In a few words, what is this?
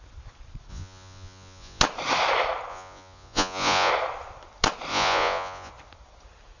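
handgun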